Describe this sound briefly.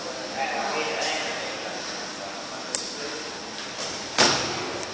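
Feet landing on a wooden plyo box during repeated box jumps.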